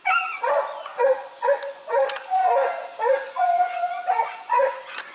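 Beagle hounds baying: short, pitched barks about two a second, with a longer drawn-out bay about two-thirds of the way through. The sound cuts off abruptly at the end.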